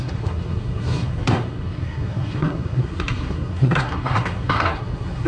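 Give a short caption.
Scattered metallic clicks and clinks from hands and tools working at the battery in a car's engine bay, over a steady low hum.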